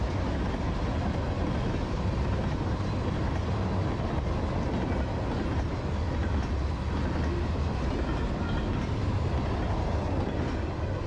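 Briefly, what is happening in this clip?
Freight cars of a long train rolling past close by: a steady rumble of steel wheels on rail, with the clickety-clack of wheels passing over rail joints.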